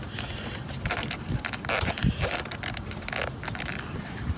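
Scattered light metallic clicks and scrapes of a strut bar's mounting bolt and washer being turned down by hand.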